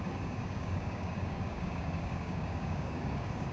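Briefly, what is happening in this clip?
Steady rumble of traffic on a busy city avenue.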